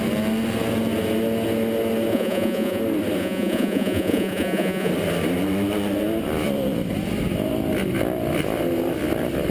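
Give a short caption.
Dirt bike engines, heard from a camera mounted on one of the bikes.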